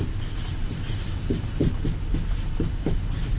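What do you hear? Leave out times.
Dry-erase marker squeaking against a whiteboard in many short strokes as capital letters are written out and underlined. A steady low hum sits underneath.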